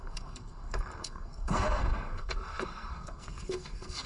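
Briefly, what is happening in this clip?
Scattered light metallic clicks and clinks, with a couple of dull knocks, as the clutch shift fork and throwout bearing are worked by hand onto the transmission's input-shaft bearing retainer.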